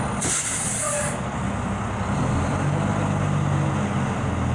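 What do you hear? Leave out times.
Front-loader garbage truck (Volvo WX chassis with Labrie Optimizer body) working a dumpster.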